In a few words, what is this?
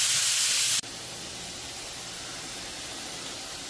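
frying food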